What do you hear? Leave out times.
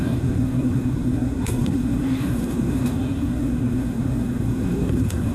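Steady low hum of room noise, with a few sharp metallic clicks from a needle holder and forceps being handled during suturing.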